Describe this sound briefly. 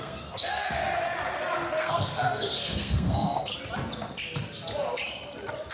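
Basketball game sound in a gym: indistinct voices of players and spectators calling out, with a basketball bouncing on the hardwood floor.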